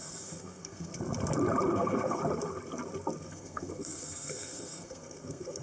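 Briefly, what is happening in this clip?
Scuba diver's regulator underwater.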